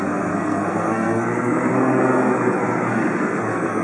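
Piaggio P180 Avanti's twin Pratt & Whitney PT6A turboprops and pusher propellers running as the aircraft rolls out along the runway after landing: a steady drone with a low propeller hum that swells around the middle.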